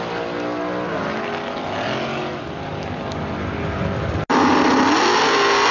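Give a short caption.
Drag-race Mustangs at full throttle, one run after another: each engine climbs in pitch, drops at the gear changes and fades as the car pulls away down the strip.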